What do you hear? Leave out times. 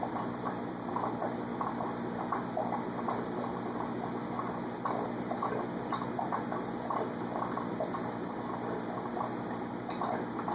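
Home aquarium bubbling: air from the tank's bubble curtain rising and breaking at the surface, making a steady gurgle with many small irregular pops over a faint steady hum.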